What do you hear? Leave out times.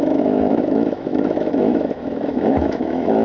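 Husqvarna TE 300 enduro motorcycle's engine running under fairly steady throttle while riding off-road.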